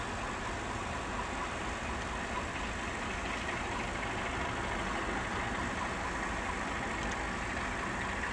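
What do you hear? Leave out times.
Diesel engines of Network Rail Class 31 locomotives (English Electric 12SVT) on a departing test train, a steady drone that slowly fades as the train draws away.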